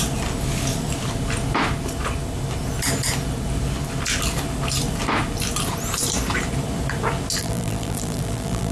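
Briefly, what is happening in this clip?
Chopsticks clicking and tapping against ceramic plates and bowls at irregular intervals, mixed with close-up wet chewing sounds of a person eating.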